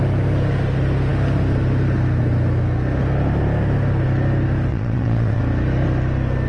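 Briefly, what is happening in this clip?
Off-road vehicle's engine running steadily as it drives the trail.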